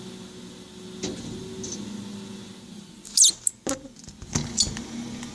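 Garbage truck's diesel engine idling with a steady low drone. About three seconds in comes one short, sharp, high-pitched squeak, the loudest sound here, followed by a few quick knocks and clicks.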